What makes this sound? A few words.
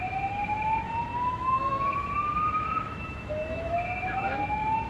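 evacuation alarm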